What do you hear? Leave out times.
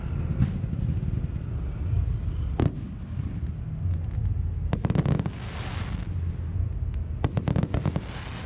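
Aerial firework shells bursting.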